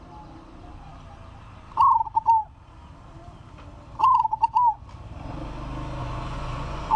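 Zebra dove (perkutut) calling: three calls about two and a half seconds apart, each a quick rolling run of notes followed by a short separate note.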